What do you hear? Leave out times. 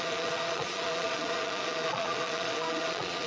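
Homemade 3D printer's stepper motors whining steadily in two held tones while printing slowly.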